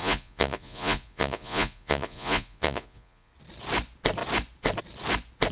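Quick scratchy strokes of a pen on paper as straight lines are drawn, about three strokes a second, with a short pause about three seconds in.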